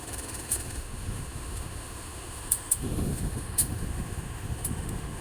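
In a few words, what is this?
diesel locomotive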